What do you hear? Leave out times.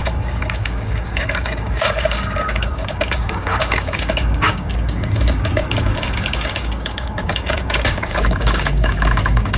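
Small handling clicks and taps as a screwdriver drives tiny screws into a plywood motor mount and a small brushless motor is fitted against it.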